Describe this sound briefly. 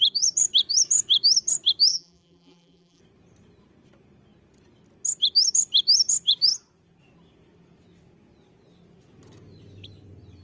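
Gelatik batu (great tit) singing in five bursts of quick, repeated high notes, each note falling in pitch.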